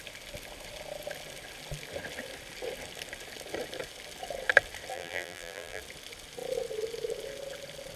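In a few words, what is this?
water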